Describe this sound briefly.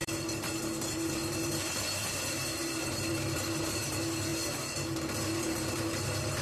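Stainless steel meat chopping machine running with a steady hum, its blade spinning through minced meat in the bowl.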